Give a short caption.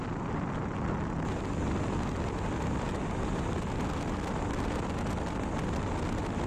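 A motorcycle riding at speed on the road: steady, loud wind rush over the microphone mixed with the bike's running and road noise.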